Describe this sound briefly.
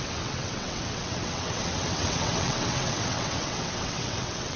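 Heavy ocean surf breaking against the foot of the sea cliffs: a continuous rushing noise that swells and eases several times as the waves come in.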